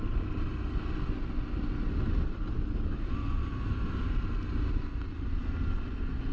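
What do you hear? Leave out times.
Motorcycle riding at a steady speed: heavy wind rumble on the microphone over the engine's hum, whose pitch drifts slightly up and down.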